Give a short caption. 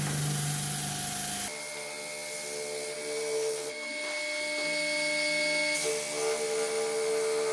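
Electric motor running with a sanding disc on its shaft while the edge of a round oak and epoxy resin panel is sanded against it. The sound changes abruptly a few times.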